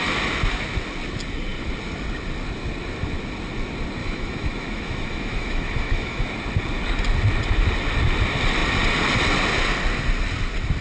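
Ocean surf washing up the beach, swelling as white water rushes in at the start and again near the end, with wind buffeting the microphone in low, irregular rumbles.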